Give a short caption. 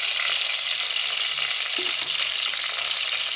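A whole fish frying in hot oil in a metal pan: a steady, even sizzle.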